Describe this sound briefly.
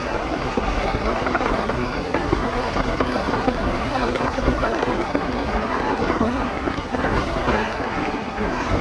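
Steady rushing noise of wind across the microphone and a low rumble from tyres while riding a mountain bike along a trail.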